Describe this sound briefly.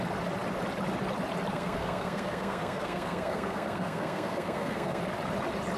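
Shallow rocky stream flowing over low ledges in small cascades: a steady rush and babble of water.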